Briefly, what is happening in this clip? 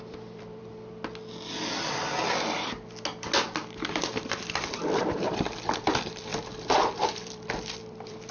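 Clear plastic shrink-wrap being torn and peeled off a cardboard trading-card box.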